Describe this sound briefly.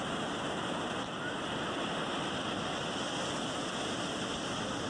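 Ocean surf breaking on a sandy beach: a steady, even wash of noise.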